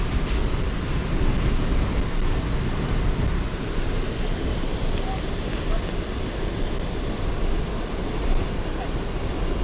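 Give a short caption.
Ride noise inside an R179 New York subway car in motion: a steady low rumble of wheels on the rails that grows gradually louder as the train gathers speed.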